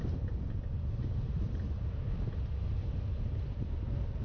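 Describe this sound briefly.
Wind buffeting the microphone of a camera carried on a moving bicycle: a steady low rumble.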